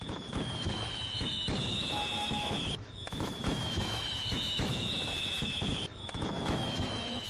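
Ground fountain firework (anar) spraying sparks: a loud, steady hiss full of crackling, with a faint high whistle that falls slightly in pitch. It breaks off briefly twice, about two and a half and five and a half seconds in.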